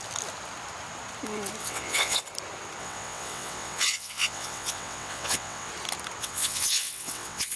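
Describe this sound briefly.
Broken glass shards clinking and crunching amid dry leaves: a run of irregular sharp clinks.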